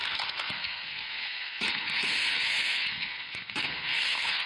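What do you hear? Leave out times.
Fireworks display firing: a few scattered bangs.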